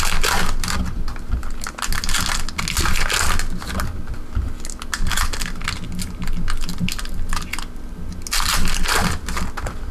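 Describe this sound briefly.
Foil-wrapped Panini Prizm trading card packs being torn open by hand, their wrappers crinkling, with cards handled and stacked.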